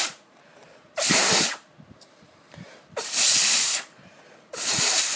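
Four short, loud blasts of air blown at the edge of an iPad, each a hiss lasting about half a second to a second, with short pauses between them: an attempt to clear the iPad's ports to get its sound working again.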